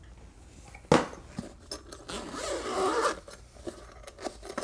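A zippered hard-shell headphone case being handled: a knock about a second in, then about a second of rasping from the zipper and its fabric-covered shell, with small ticks from the zipper pull.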